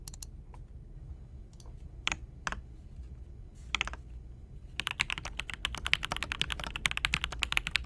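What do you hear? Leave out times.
Custom KBDFans x Vulcan Maja mechanical keyboard with lubed and filmed Alpaca linear switches, an FR4 plate and PBT keycaps, being typed on.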